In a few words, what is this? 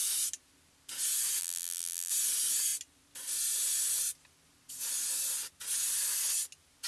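airbrush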